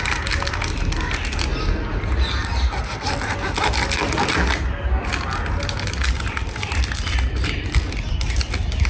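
Hands working spice masala into raw chicken leg pieces: irregular rubbing and rustling with light clicks, a busier stretch about three and a half seconds in, and a sharp knock right at the start.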